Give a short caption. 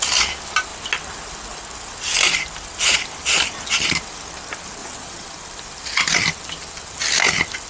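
Hook knife shaving curls from the inside of a cherry-wood spoon bowl: about a dozen short, crisp slicing cuts, irregularly spaced and some in quick pairs.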